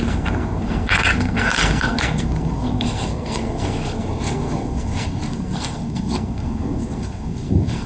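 Hands fitting a crocheted yarn bootie over a clear plastic shoe form: a few short plastic clicks and crinkles between one and two seconds in, then faint handling rustle and a soft bump near the end.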